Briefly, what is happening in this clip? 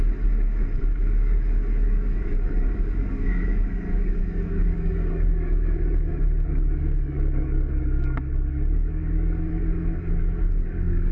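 Honda PCX 125 scooter's single-cylinder engine running under way, heard from on board with heavy wind rush on the microphone.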